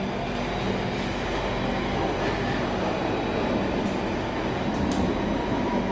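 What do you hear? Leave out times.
Singapore MRT train running through a tunnel, heard from inside the carriage: a steady rumble of wheels on rail.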